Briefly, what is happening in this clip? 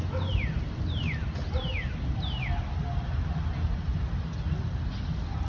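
Wind rumbling on the phone's microphone.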